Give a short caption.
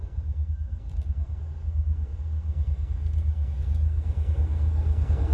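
Coal train hopper wagons rolling past on the rails with a steady high-pitched wheel squeal.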